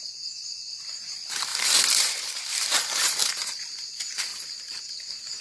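Dry leaf litter rustling and crackling as gloved hands and a knife dig around a mushroom stem, loudest about two seconds in, with shorter bouts later. A faint steady high insect drone sounds behind it.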